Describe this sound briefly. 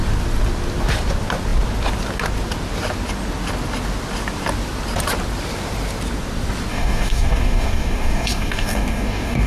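Plastic clicks, snaps and rustling from handling a 2018 Toyota Yaris's air-intake hose and air filter housing as its clips are undone and the filter is lifted out. The clicks come at irregular intervals.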